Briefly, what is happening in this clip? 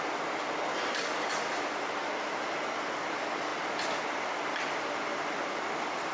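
Steady running noise of a parked coach bus, an even hiss with a faint hum underneath, broken by a few short light clicks or taps.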